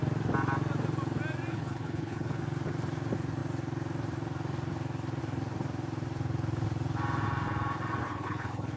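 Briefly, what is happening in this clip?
Small motorbike engines running steadily on the move.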